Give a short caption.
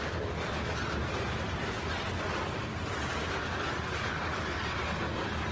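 CSX freight train cars rolling past with a steady rumble, their wheels clacking over the rail joints.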